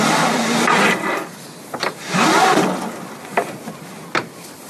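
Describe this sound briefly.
Sailboat foredeck noise: the jib sail rustling and flapping by the mast in light air, with rigging and hardware clicks and knocks.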